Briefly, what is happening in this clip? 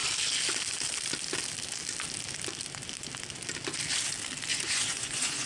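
Sausages sizzling and spitting as they fry in a titanium frying pan on a wood-burning stove.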